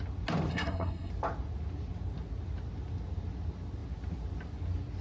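A sharp knock about half a second in, followed by a couple of softer taps, then a steady low hum.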